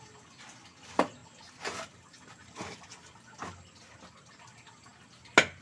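Pieces of teak wood knocking and clattering as they are handled and set down on the workshop floor: five separate knocks about a second apart, the loudest near the end.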